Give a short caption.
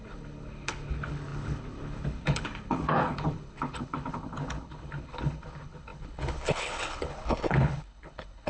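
Scattered light clicks and taps of small hard objects being handled, with a faint low hum in places and a few louder knocks.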